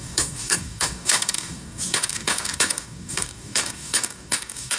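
Small hammer tapping a long nail through an iron garden-rake head into its wooden handle: an irregular run of sharp metallic strikes, about two to three a second.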